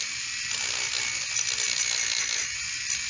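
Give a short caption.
Electric manicure file with a sapphire disc whirring against a plastic mirror frame, grinding off old glue. Its motor whine sags in pitch each time the disc presses in, over a gritty scraping that comes and goes.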